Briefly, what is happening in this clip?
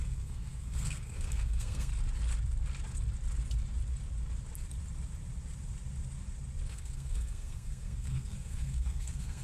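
Interior drone of a vehicle driving slowly on an unpaved track: steady low engine and tyre rumble, with a few light knocks and rattles from the rough surface.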